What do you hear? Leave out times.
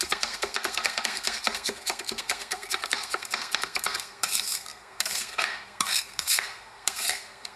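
Two steel spatulas scraping and chopping on the frozen steel plate of an ice cream roll machine, working ice cream mixed with crushed Cheetos.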